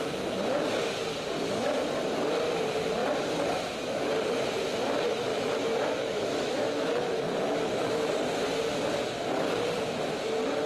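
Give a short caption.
Car engine with an aftermarket exhaust held at high revs in a steady, loud drone with a wavering pitch, echoing in an underground parking garage.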